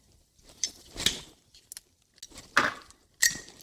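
Metal parts of an AR-15 bolt carrier group clicking and clinking as it is taken apart by hand: a few separate sharp clicks, the loudest about a second in.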